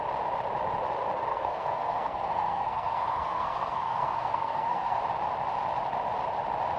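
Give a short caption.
Wind blowing steadily, a continuous rushing noise whose pitch wavers slowly up and down.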